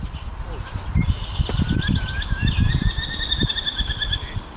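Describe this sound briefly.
Songbirds chirping and singing.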